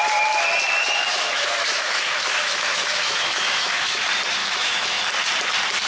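Audience applauding steadily, with one long held cheer rising slightly in pitch over the first second and a half.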